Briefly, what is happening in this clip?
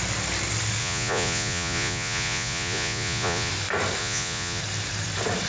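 Boneless chicken cubes sizzling in hot oil in a nonstick frying pan, the raw meat being lightly fried. A utensil knocks and scrapes against the pan a few times as the pieces are stirred.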